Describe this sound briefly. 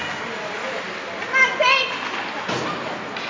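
Ice hockey rink sound: shouts from players and onlookers ringing in the arena, with several sharp thuds of sticks, puck and bodies against the boards.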